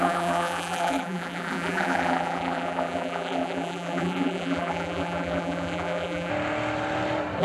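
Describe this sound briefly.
Chevrolet Camaro Z28's V8 making a full-throttle drag strip pass.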